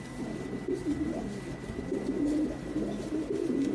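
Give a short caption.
Fantail pigeons cooing over and over in low, rolling coos.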